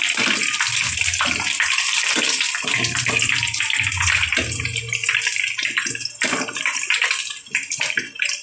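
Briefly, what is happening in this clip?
Battered chicken pieces sizzling as they deep-fry in hot oil in a pan.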